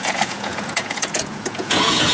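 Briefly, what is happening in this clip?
Keys jangling with scattered clicks and rustling.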